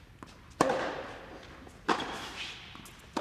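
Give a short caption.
Tennis rally.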